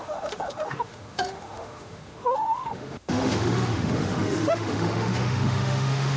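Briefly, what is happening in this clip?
Hens clucking in short scattered calls while pecking scraps at a feeding trough.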